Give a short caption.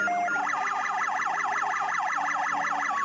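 Several fire engine sirens sounding at once. Fast yelping sweeps and slow rising-and-falling wails overlap with a two-tone high-low siren.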